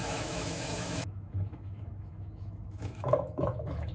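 Kitchen tap running onto seri (Japanese parsley) rinsed under it in a stainless steel sink, shut off about a second in. Then a few light knocks of a knife cutting on a plastic cutting board.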